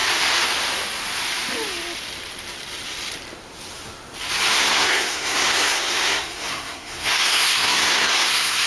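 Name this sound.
beads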